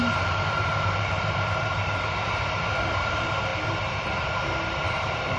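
Boeing 747 airliner's jet engines running steadily: a constant rush with a high whine held at one pitch.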